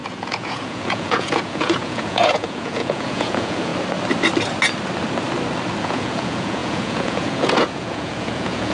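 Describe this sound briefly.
Camping gear being handled and set down on a small aluminium folding table: a string of light clinks and knocks.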